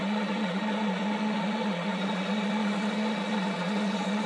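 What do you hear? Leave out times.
Metal lathe running steadily with a constant hum and a strong low tone, while a boring bar cuts the inside of a nylon bush held in the four-jaw chuck.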